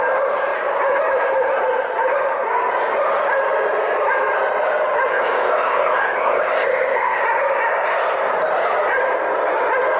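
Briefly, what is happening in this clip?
Many kennelled shelter dogs barking, yipping and whining all at once in a constant, unbroken din.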